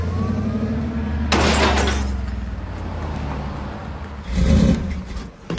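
Film soundtrack of a car engine running with a low, steady rumble that fades out after about four seconds. A loud crash comes about one and a half seconds in, and a shorter burst of noise comes near the end.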